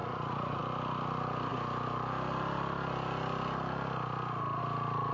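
Motorcycle engine running steadily at an even pitch as the bike rides along.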